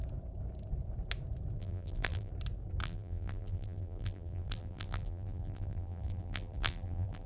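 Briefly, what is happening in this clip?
Wood fire burning in a wood stove, crackling with many irregular sharp pops, a few of them louder, over the steady low rumble of blizzard wind.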